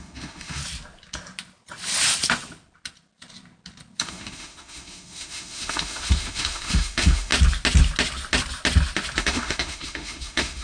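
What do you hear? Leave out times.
Workbench handling sounds: a screwdriver turning a screw on the metal bracket of a car central-locking actuator, with small metal and plastic clicks and knocks.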